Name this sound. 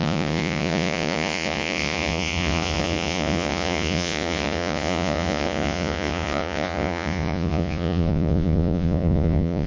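steam train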